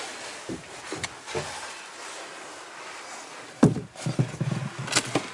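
Light knocks and clatter of things being handled inside an old wooden cupboard: a few faint clicks at first, then a run of sharper knocks from about three and a half seconds in.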